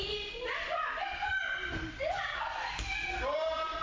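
Children's voices shouting and calling out in several high-pitched cries, rising and falling, during a running game in a large hall.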